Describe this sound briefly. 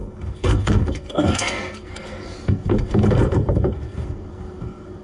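Hands and tongue-and-groove pliers working a plastic sink-drain P-trap: scattered clicks, knocks and rattles of the tool against the pipe fittings.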